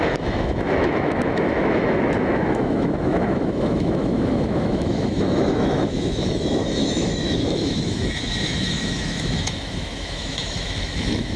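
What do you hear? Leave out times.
Steady wind rush and buffeting on the microphone of a camera on a moving mountain bike, mixed with the rolling rumble of its knobby tyres on a paved path.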